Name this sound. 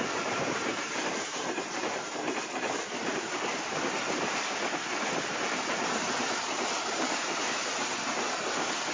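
passenger train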